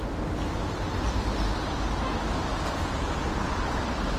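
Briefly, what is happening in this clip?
Steady road traffic on a city boulevard: a continuous low rumble of car engines and tyres passing.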